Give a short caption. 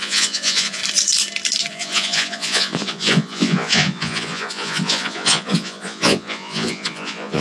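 Hand work with small parts at a workbench: scattered clicks, taps and rustles.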